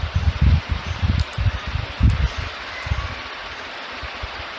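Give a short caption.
Steady hiss of microphone background noise.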